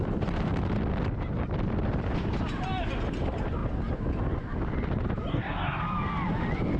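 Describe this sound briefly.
Loud wind noise on the microphone of a rider on a moving B&M hyper roller coaster, with riders' screams and shouts rising over it several times.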